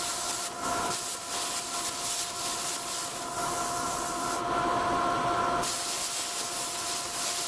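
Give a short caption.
Plasma cutter running steadily as it cuts through a rusty steel frame: a constant hiss of the air jet with a steady whine, broken by a few brief stops.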